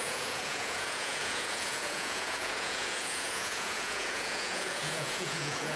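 1/10-scale electric RC sprint cars racing on an indoor dirt oval: a steady wash of motor and tyre noise with high-pitched electric motor whines rising and falling as the cars pass. Faint voices come in near the end.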